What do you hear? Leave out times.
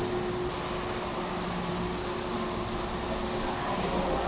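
Large industrial rotating-bowl mixer running steadily as it churns cod fish paste: a continuous mechanical rumble.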